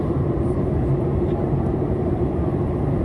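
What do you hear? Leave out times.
Steady in-flight cabin noise of a Boeing 737 MAX 8: the even roar of airflow and the CFM LEAP-1B engines, with a constant low hum.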